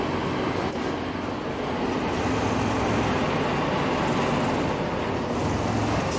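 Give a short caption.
Steady machinery noise of a garment factory floor: a continuous low hum under a broad hiss.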